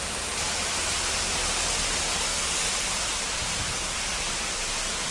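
Heavy rain pouring down with floodwater running through the street, a steady hiss.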